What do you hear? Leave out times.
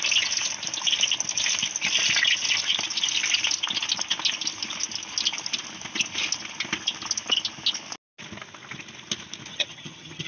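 Masala pitha patties deep-frying in hot oil in an iron kadai.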